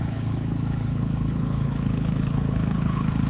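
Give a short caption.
Wisconsin Robin gasoline engine of a Ryan LA28 walk-behind core aerator running steadily, driving the chains and coring tines.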